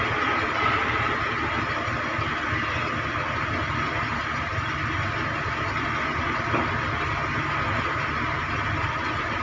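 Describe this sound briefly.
Heavy piling machinery running steadily, diesel engines and hydraulics of the crane and vibratory hammer rig setting a 1650 mm steel pile casing. A constant low drone with a faint steady whine above it.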